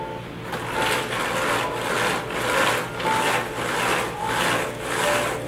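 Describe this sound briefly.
Wooden venetian blind being let down by its pull cord.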